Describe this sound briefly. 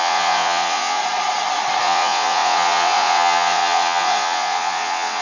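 Blow dryer running steadily: a motor whine over rushing air, swelling louder now and then.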